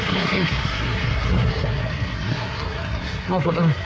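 A vehicle engine running steadily, heard from inside the cab, with people talking in short bursts over it, loudest near the end.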